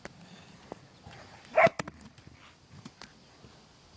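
A dog barks once, short and sharp, a little under two seconds in, with a few light knocks around it.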